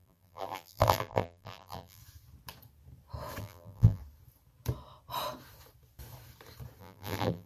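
Cardboard speaker packaging being handled and opened: short, irregular rustles and scrapes, with sharp knocks about one second and about four seconds in, the second the loudest.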